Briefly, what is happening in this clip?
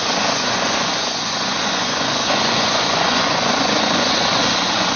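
Eurocopter EC135 helicopter's twin turbine engines and main rotor running steadily on the ground, with a loud, high turbine whine.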